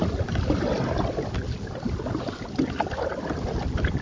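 Wind gusting across the microphone with a low, uneven rumble, while a kayak is paddled and the paddle and hull stir up light water sounds.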